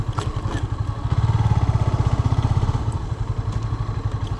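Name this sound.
motorcycle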